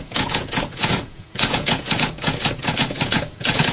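Typewriter keys striking in quick succession, several keystrokes a second, with a short pause a little over a second in. The typing cuts off suddenly at the end.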